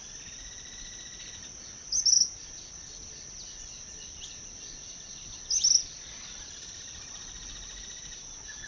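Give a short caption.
Rural dusk ambience: a steady high-pitched insect trill held throughout.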